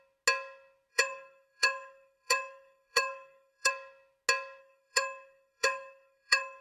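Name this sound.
metronome click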